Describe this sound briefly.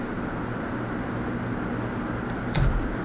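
A few scattered clicks of a computer keyboard and mouse.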